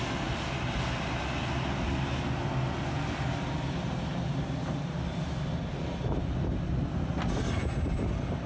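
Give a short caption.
Liebherr R 974 crawler excavator's diesel engine running steadily under load as it digs and swings soil into a dump truck.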